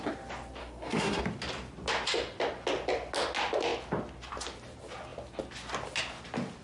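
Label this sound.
knocks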